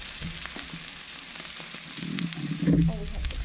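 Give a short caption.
Two thick bone-in chops searing in a hot cast-iron skillet: a steady sizzle of fat and juices with scattered small pops and spatters.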